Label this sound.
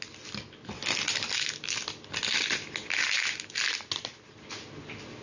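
handling noise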